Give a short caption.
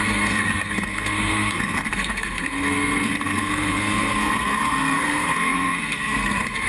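Dune buggy engine running steadily under load while driving over soft sand, its pitch rising and falling a little with the throttle.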